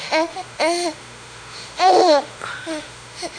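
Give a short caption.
A young infant babbling and cooing on his tummy.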